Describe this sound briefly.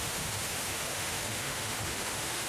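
Heavy rain pouring and strong wind lashing trees in a thunderstorm: a loud, steady rushing hiss.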